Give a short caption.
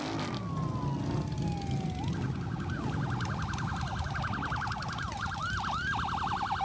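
A procession of Harley-Davidson V-twin motorcycles running past at low speed, a continuous deep engine rumble.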